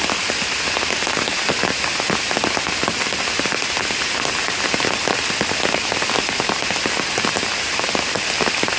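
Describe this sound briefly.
Steady rain falling on a pond's surface, with a dense, irregular patter of sharp close drop ticks.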